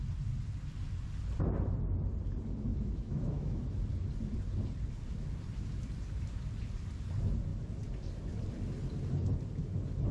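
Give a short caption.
Thunderstorm: steady rain with nearly constant rolling thunder.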